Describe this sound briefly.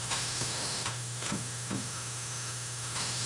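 Automatic screw feeding and driving system at work.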